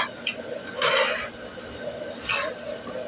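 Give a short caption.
Mealtime sounds: scattered clinks and taps of ceramic plates and bowls, with chewing and mouth noises from eating by hand.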